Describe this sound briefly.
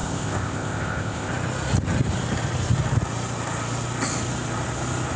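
Yamaha FZ V3 motorcycle's single-cylinder engine running steadily while being ridden, its note holding an even pitch throughout.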